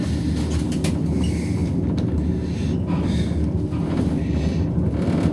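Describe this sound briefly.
Steady low rumble inside a DMC twin-rope gondola cabin as it travels along its two haul ropes, with a few faint ticks.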